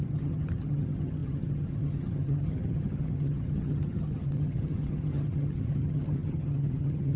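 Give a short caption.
Steady low rushing noise inside the cabin of a Boeing 787-8 airliner, the mix of jet engine and airflow noise heard from an economy seat, with no change in level or pitch.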